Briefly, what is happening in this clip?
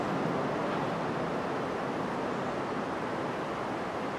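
Steady, even rushing of shallow river water flowing over a gravel and rock bottom.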